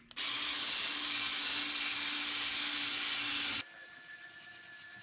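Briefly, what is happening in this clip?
Cordless drill spinning a foam polishing ball against a plastic headlight lens, running in long stretches with brief stops.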